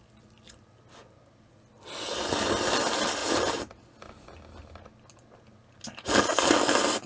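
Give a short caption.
Ramen noodles being slurped from the bowl in several separate slurps.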